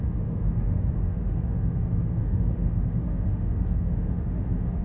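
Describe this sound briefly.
Steady low rumble of a car's tyres and engine, heard from inside the cabin while driving.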